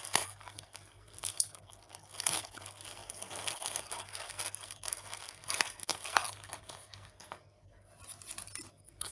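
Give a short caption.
Clear plastic wrapping crinkled and torn open by hand, in irregular bursts of crackling.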